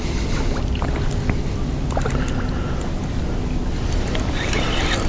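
Steady low rumble of a small fishing boat on the water, with a faint even hum and a few small clicks.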